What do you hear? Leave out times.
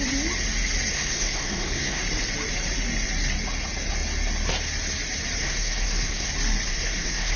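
Water running steadily from taps into a concrete trough as hands are washed under them.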